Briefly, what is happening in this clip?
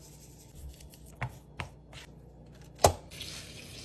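Kitchen handling sounds: about seven sharp, irregularly spaced knocks and clatters of a baking tray, a serving spatula and ceramic plates being handled.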